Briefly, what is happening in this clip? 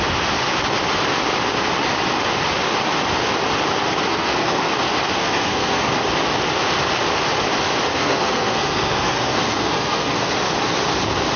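Heavy rain pouring down onto a wet street, a steady loud hiss of rainfall.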